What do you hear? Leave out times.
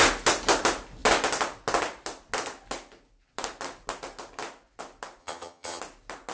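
Dozens of rubber party balloons bursting one after another as a Jack Russell terrier bites through them: sharp pops in quick flurries, some almost together, with short gaps between the flurries.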